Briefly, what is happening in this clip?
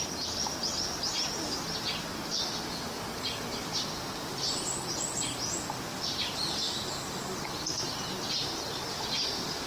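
Small songbirds chirping busily: many short, high calls in quick runs, some falling in pitch, going on throughout.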